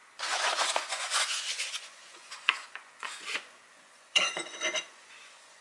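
Kitchen handling sounds: crinkly rustling for about a second and a half, then a few light knocks and a bright clink of ceramic with a short ring about halfway through, as a bagel sandwich is handled and set down on a ceramic plate.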